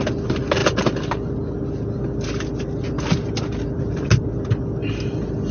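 Groceries being handled in plastic bags and packaging: rustling and small clicks as items are taken out and set down, with one sharp knock about four seconds in, over a steady low hum.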